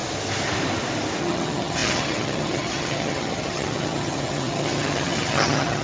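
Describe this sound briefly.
Hot-forging press line forming red-hot steel bearing-ring blanks: a steady loud industrial din.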